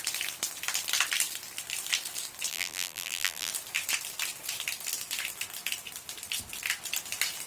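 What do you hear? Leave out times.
Steady rain falling and striking a wall and the floor below, a dense, unbroken spread of small drop impacts.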